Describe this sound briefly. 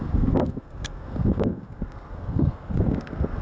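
Footsteps on asphalt and a body-worn camera knocking and rubbing against clothing as its wearer walks, with wind on the microphone.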